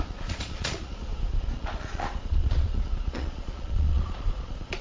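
Scattered light clicks, knocks and rustles of hands handling a power cable and small items on a wooden desk, over a low rumble.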